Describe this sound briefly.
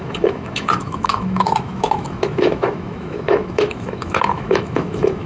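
Slate pencil pieces being chewed.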